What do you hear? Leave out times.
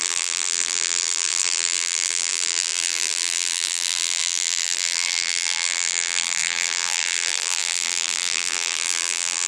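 Battery-powered Trackmaster toy engine running along plastic track pulling its trucks.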